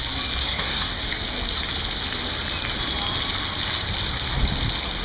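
Fountain water spraying and splashing steadily into a shallow pool, a continuous even rush of falling water.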